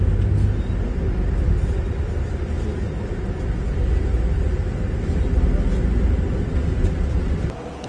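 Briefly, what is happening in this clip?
Engine and road noise inside a moving coach bus: a steady low rumble that swells and eases.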